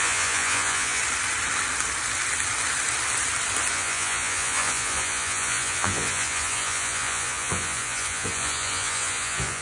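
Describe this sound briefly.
Shredded chicken in chipotle sauce sizzling in a pan as it is stirred with a spoon, with scattered clicks of the spoon against the pan. The sizzle slowly dies down.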